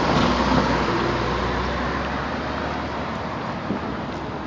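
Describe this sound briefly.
Street traffic noise.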